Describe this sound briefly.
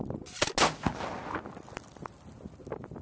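A 6-inch firework mortar fires a maroon shell.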